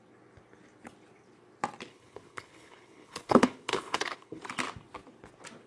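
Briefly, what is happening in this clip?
Hands squishing and pressing a thick slime, making sticky clicks and pops.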